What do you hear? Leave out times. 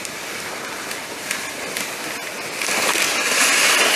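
Kick sled runners gliding and scraping over packed snow as the sled approaches.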